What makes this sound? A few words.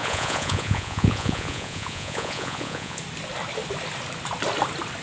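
water sloshing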